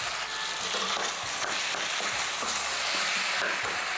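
Chopped onion, garlic, carrot, potato and tomato sizzling steadily in oil in a pot, with a few light clicks.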